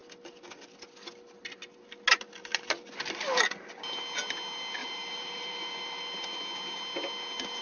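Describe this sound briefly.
Harbor Freight angle grinder cutting into the thin steel of a truck's gas tank strap mount, its whine dipping and rising as it loads.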